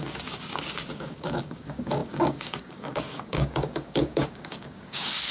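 Origami paper being handled and creased by hand: soft taps, crinkles and rustles of the paper, then about five seconds in a brief hiss as a folded piece of paper slides across the table.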